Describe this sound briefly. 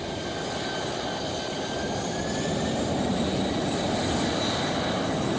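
Boeing 747-400 freighter's four turbofan engines running as the jet moves on the ground.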